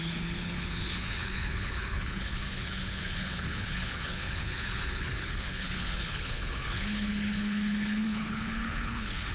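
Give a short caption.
1998 Suzuki GSX-R 600 SRAD's inline-four engine running under way, its pitch climbing and dropping several times as the bike accelerates and eases off through the bends, over a steady rush of wind noise.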